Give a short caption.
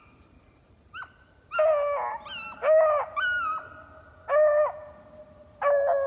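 A series of about a dozen high-pitched animal calls, short cries with some falling in pitch, coming in quick runs with short pauses between.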